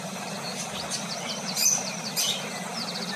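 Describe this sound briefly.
Cockatiel pecking and husking seeds from a millet spray: sharp little clicks with scattered short, high chirps, over a steady low hum.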